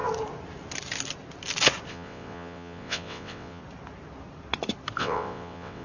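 Handling noise as a pistol is drawn from under a blouse and set down on a wooden table: clothing rustling with a few short clicks and knocks, the sharpest about one and a half seconds in and a cluster of them about four and a half seconds in.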